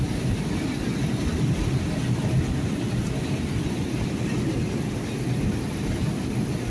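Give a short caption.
Steady low rumble of a car driving at highway speed, heard from inside the cabin: engine and tyre noise on the road.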